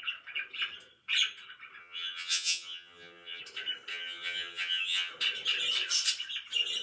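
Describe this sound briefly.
Several caged budgerigars chirping and chattering together, a busy, unbroken stream of quick, high calls with sharper squeaks scattered through it.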